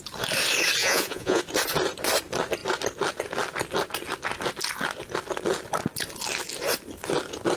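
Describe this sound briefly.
A bite into crispy fried chicken coated in sticky sauce, close to the microphone.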